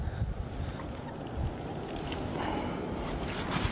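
Wind rumbling on the microphone, with water splashing as a hooked bass thrashes at the surface on the fly line and is pulled in.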